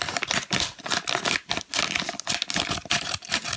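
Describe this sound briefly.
Clear plastic packaging bag crinkling and crackling as a thumb presses a foam squishy toy through it.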